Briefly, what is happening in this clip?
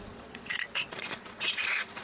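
Small steel screws clinking and rattling as they are handled, in several bursts.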